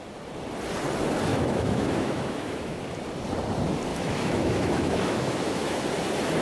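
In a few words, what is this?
ocean waves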